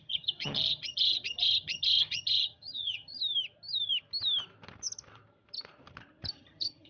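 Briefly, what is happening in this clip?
Cucak kinoi (blue-masked leafbird) calling in close-set 'tembakan' bursts: a fast run of short, sharp downslurred whistles.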